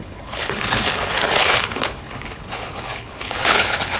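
Painter's tape being peeled off a painted baseboard: a crackling, rasping peel in several drawn-out pulls, with a few sharp ticks between them.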